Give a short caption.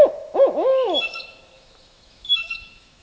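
Barred owl hooting: a rhythmic series of hoots.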